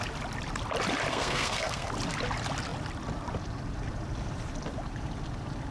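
Water splashing against the side of a boat as a snagged paddlefish is pulled alongside and grabbed at the surface, loudest about half a second in, over a steady low wind rumble.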